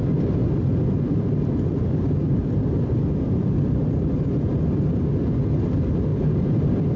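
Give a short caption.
Steady low rumble inside the cabin of an Embraer E175 regional jet in flight, the noise of its engines and the air rushing past the fuselage, unchanging throughout.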